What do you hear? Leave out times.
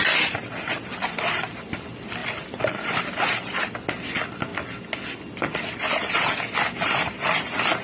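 Silicone spatula stirring and scraping in a plastic mixing bowl, mixing warm water, sugar and yeast, with many short scrapes and a few sharper clicks against the bowl.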